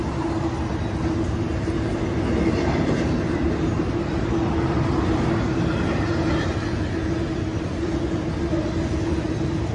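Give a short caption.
BNSF intermodal freight train's cars (trailers on flatcars and double-stack containers) rolling past: a steady rumble of steel wheels on rail with a steady low hum running through it, swelling a little as each group of cars goes by.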